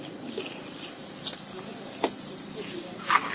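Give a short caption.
Steady chorus of insects, a continuous high-pitched hiss-like drone.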